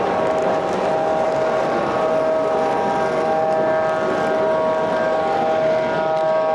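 O gauge model freight cars rolling past on three-rail track, with a steady tone of several pitches held throughout.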